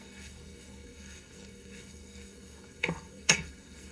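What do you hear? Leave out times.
Wooden spatula stirring saltfish and chopped vegetables in a nonstick frying pan, with a few sharp knocks of the spatula against the pan.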